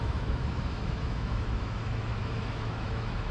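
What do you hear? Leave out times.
Motor vehicles pulling away from a crossing in city street traffic.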